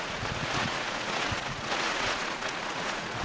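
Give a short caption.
Heavy rain falling onto a pond and its grassy bank, a steady loud hiss.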